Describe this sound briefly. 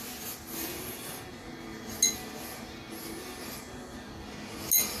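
Loose metal hardware (screws, washers, bolts) and hand tools clinking and rattling as a gloved hand rummages through an open tool bag.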